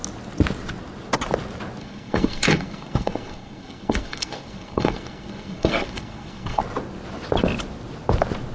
Footsteps on a wooden bridge.
Recorded by a MS Setup Schoeps + Sound Devices 633 Recorder
13 July, 12:00